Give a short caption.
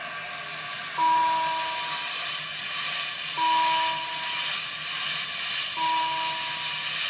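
Narrow-gauge steam locomotive hissing steam while standing.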